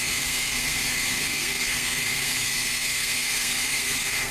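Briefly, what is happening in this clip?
Hot air rework station blowing steadily on a laptop logic board.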